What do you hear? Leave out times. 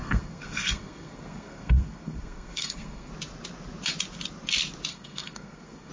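Hands working on an RC car's central differential: scattered small clicks, taps and rustles of parts and tools.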